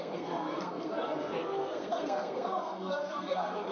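Several people talking over one another in a room, a steady babble of overlapping voices.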